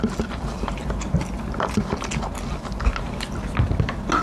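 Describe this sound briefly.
Metal spoon and fork clinking and scraping on a ceramic plate of rice, with chewing and mouth sounds between: many short, irregular clicks.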